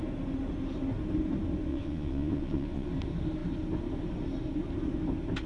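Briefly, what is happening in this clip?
Detroit People Mover automated train running along its guideway, heard from inside the car.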